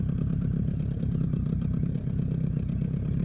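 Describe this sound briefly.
Small tiller outboard motor running steadily at low trolling speed, close by.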